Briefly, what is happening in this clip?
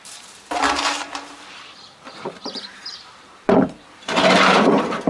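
Crusty baked bread bowls pulled off the glass jars they were baked on, the crust crackling and scraping against the glass in three bursts.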